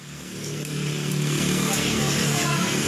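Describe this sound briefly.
A motor vehicle engine running steadily, with people talking in the background.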